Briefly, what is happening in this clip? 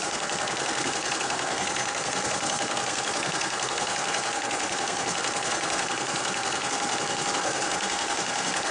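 Richpeace roll-to-roll multi-head embroidery machine stitching: a fast, steady rattle of needle strokes with a steady whine beneath.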